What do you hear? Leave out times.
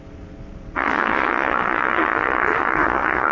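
Audience applauding.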